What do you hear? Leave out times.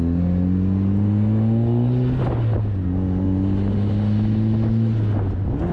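Turbocharged 1.8-litre four-cylinder of a 1999 Mazda Miata pulling hard through the gears.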